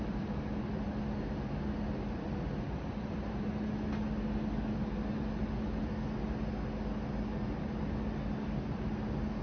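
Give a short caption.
Steady in-flight cabin noise of an Airbus A320 with CFM56-5B engines: an even rush of airflow and engine noise with a constant low hum.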